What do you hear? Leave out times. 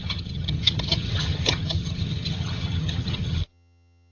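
Light metallic clicks and clinks as the carburetor is unscrewed and worked loose from a Yamaha 20 HP four-stroke outboard.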